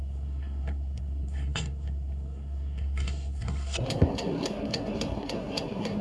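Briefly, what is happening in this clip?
Soft strokes of a pastry brush dabbing egg wash onto scone dough over a low hum.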